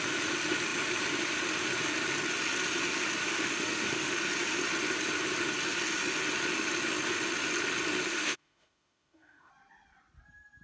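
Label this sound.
blender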